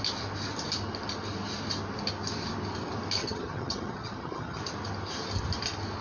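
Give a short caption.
A hand vegetable peeler scraping the skin off a cucumber: a long run of short, irregular scrapes and clicks, over a steady low hum.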